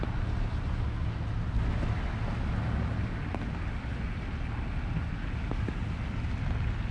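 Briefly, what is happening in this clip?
Traffic on a wet street with tyres hissing, under a steady low rumble, and rain falling on an umbrella overhead.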